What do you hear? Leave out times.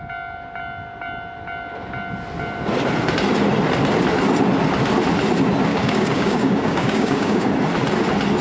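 Japanese railway level-crossing warning bell ringing in a steady pulsing rhythm while two Keisei 3000-series electric trains pass one after the other, each a long loud rush with wheels clacking over the rail joints.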